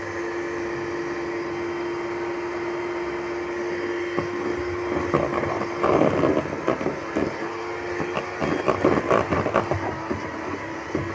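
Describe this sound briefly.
Electric hand mixer running steadily, its beaters whisking eggs and semolina in a bowl.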